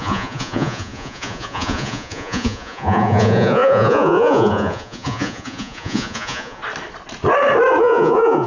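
Husky dogs at play making two long bouts of barking and yowling vocalizing, about three and seven and a half seconds in, with a short yip near the end. Small clicks and scuffles fill the gaps.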